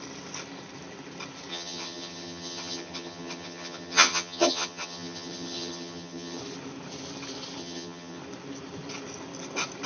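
Water bubbling at a rolling boil in a stainless steel pot, with a few brief sharp sounds as flattened glutinous-rice dough discs are dropped in, the loudest about four seconds in.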